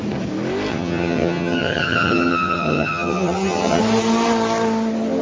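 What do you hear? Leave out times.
A drift car's engine revs up and down repeatedly as the car slides.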